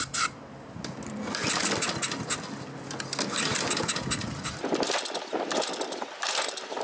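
A few short hisses of starting fluid sprayed into the intake of a Honda lawn mower engine, then the engine is cranked on the recoil starter with a rough mechanical clatter but does not fire even on starting fluid. That points away from fuel: the engine turns out to have no spark.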